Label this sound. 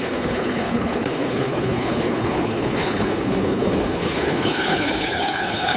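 subway train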